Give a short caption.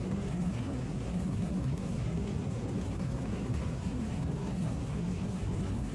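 Vedikettu fireworks barrage fired from the ground: firecrackers going off so fast that they merge into one continuous loud roar with a deep rumble underneath.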